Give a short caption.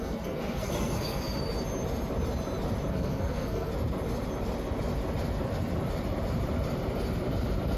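ChME3 diesel-electric shunting locomotive running close by, a loud steady rumble.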